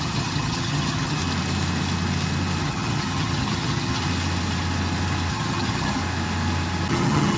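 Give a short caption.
International Harvester 1420 combine running steadily while harvesting wheat.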